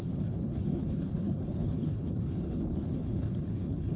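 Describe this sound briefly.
Jet airliner cabin noise during the climb after takeoff: a loud, steady low rumble of the engines and rushing air, heard from inside the cabin.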